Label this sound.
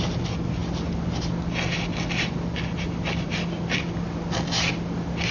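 paintbrush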